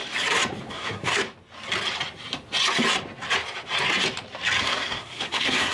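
Stanley No. 31 transitional jointer plane pushed along a wooden board in short repeated strokes, the blade rasping and scraping as it takes off small shavings. The iron is in very bad shape, so the plane cuts only a little and raises poor shavings.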